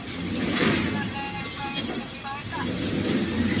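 A tractor-trailer truck's engine running in the background as a low steady rumble, with people talking indistinctly about a second in and a short exclamation at the end.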